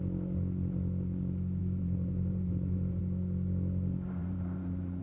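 Outboard motor of a river boat running steadily at constant speed, a low drone that holds one pitch.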